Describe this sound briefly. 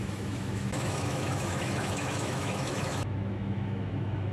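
Food frying in oil in a pan, a steady sizzling hiss over a constant low hum.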